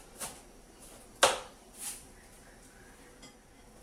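Kitchen knife chopping onion on a plastic cutting board: a few irregular knocks of the blade on the board, the loudest about one and a half seconds in, then lighter ones.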